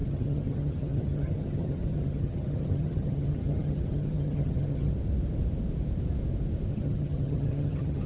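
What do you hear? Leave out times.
Steady low rumble of wind buffeting the camera's microphone.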